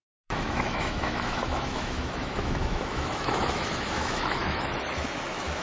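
Loud, steady rushing noise with irregular low rumbling thumps, beginning abruptly about half a second in: a car driving on a rough road, with wind blowing across the microphone.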